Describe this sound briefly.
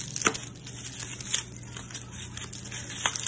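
Bubble wrap crinkling as hands peel it off an egg-shaped object, with a few sharp crackles spread through.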